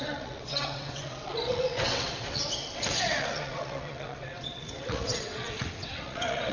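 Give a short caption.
Basketball bouncing on a hardwood court with sneakers squeaking and players calling out, in a large gym.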